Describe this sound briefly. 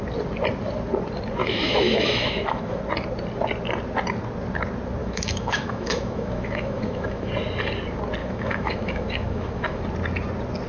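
A person chewing a mouthful of fast food close to the microphone, with many small wet clicks and smacks of the mouth and a few short hisses.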